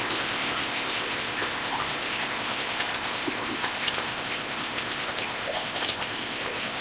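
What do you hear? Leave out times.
Steady rain falling on garden foliage and ground.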